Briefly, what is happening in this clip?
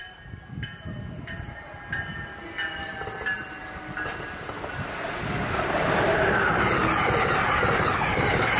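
Passenger train passing at speed: a bell rings in quick, even strokes as it approaches.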